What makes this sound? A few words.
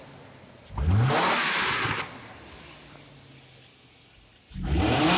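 car engine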